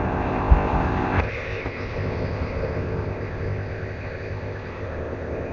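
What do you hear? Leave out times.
Steady rumble of a vehicle running nearby, slowly fading away.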